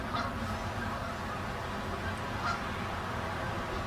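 Canada geese honking: two short honks, about half a second in and near three seconds in, over a steady low rush of background noise.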